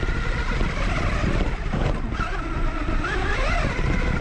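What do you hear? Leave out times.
Traxxas Rustler 4x4 VXL RC truck's Velineon brushless motor and drivetrain heard from on board, the whine rising and falling in pitch again and again as the throttle is worked, over a rough rumble of the tyres running on dirt and grass.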